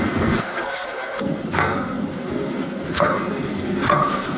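Cleaver slicing crosswise through the base of a fresh bamboo shoot and striking a thick wooden chopping block: three sharp chops, the last two closer together.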